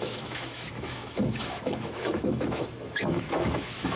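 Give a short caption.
Wet sponge and rag wiping over raw pine, wetting the wood down before a first coat of milk paint: irregular short rubbing strokes.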